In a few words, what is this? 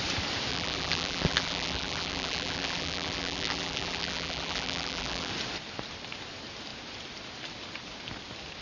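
wind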